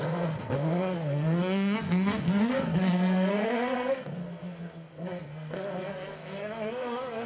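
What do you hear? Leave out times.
Peugeot 306 Maxi rally car's two-litre four-cylinder engine revving hard at speed, its pitch repeatedly climbing and dropping back with gear changes and lifts.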